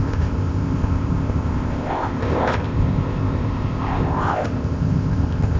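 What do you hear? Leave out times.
Bus engine and road noise heard from inside the passenger cabin.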